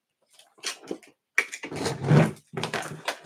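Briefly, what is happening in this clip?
Cardboard and plastic toy packaging being handled and opened: many small crackles and taps throughout.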